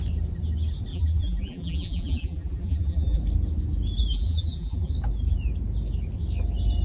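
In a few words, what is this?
birds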